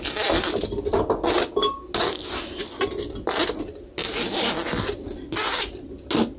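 Peeled citrus chunks being gathered by hand off a plastic cutting board and dropped into a glass blender jar: irregular soft knocks, taps and scrapes.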